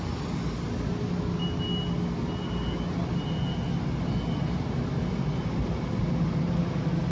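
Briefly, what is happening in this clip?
Electric commuter train running with a steady rumble and hum.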